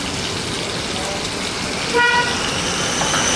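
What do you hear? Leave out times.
Beef steak sizzling steadily as it fries in butter in a nonstick frying pan.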